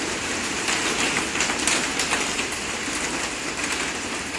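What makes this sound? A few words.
rain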